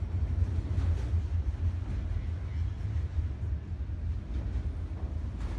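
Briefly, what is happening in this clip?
Autorack freight cars of a long train rolling past: a steady low rumble with scattered wheel clicks.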